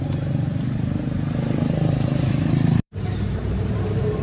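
Steady low rumble of motor traffic, broken by a split-second dropout about three seconds in.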